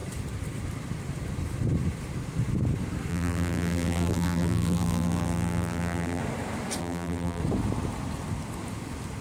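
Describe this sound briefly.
A motor vehicle passing on a nearby road over a low background rumble.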